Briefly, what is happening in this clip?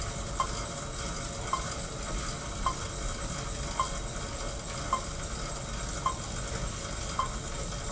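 Monark cycle ergometer being pedalled at zero resistance.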